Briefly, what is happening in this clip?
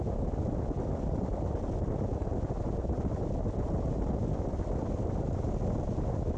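Steady road and wind noise from a car driving along, an even low rumble that holds at the same level throughout.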